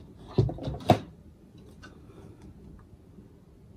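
A few light knocks and a sharp clack as a paint cup is picked up and moved across a work table, all about a second in, followed by faint handling noise.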